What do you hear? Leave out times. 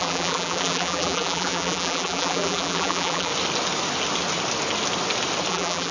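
Water poured in a steady stream from a glass jug into a cooking pot, splashing into the water already collecting in it.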